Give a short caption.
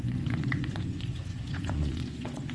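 A tempering mix and dried red chillies sizzle in hot oil in a clay pot, with scattered crackling pops over a steady low hum.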